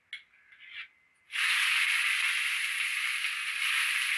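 Chopped bitter gourd tipped into hot oil in a kadai, setting off a loud, steady sizzle that starts suddenly about one and a half seconds in. Before that, only a few faint crackles from the oil.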